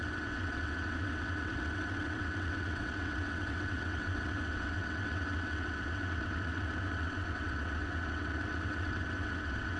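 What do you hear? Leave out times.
Light turbine helicopter running steadily, heard from inside the cockpit: a high, steady turbine whine over a low drone, holding constant throughout.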